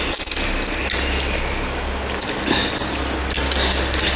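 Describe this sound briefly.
Close-up chewing and biting of mutton curry and rice eaten by hand, with many short wet mouth clicks scattered throughout. A steady low hum runs underneath.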